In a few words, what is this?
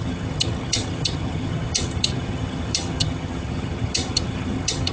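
push button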